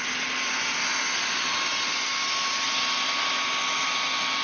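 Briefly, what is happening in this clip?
Turbine engine and rotor of a large radio-controlled scale Sikorsky S-64F Skycrane helicopter running: a steady high whine over a rushing hiss.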